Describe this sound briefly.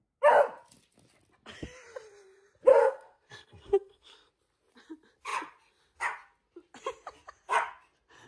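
A Pomeranian and a beagle barking at each other in play.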